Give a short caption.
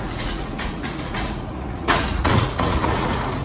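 Plastic printer parts being handled during disassembly: a few light clicks and knocks.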